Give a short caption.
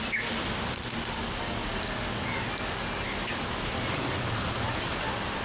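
Outdoor background.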